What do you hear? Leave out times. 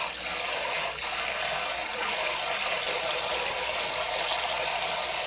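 Kitchen tap running steadily into the sink and into a stainless steel bowl of rice being rinsed by hand.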